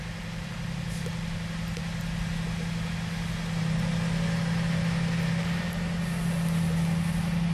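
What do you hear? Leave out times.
BNSF diesel locomotives leading a double-stack intermodal freight train approach slowly and pass, their engines' steady low drone growing louder throughout.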